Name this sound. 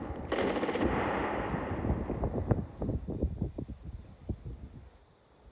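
machine gun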